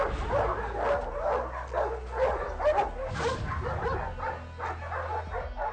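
Several large caged Tosa dogs barking over one another, a dense run of short barks and yelps several a second with no let-up.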